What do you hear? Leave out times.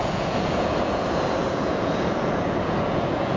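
Airbus A319 jet airliner's twin engines at takeoff thrust as it lifts off and climbs away, a steady, even engine noise.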